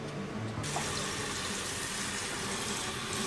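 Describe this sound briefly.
Water spraying onto the deck and window overhead, a steady hiss heard from inside the boat's cabin, as the deck is wetted to check whether the sealed leak holds.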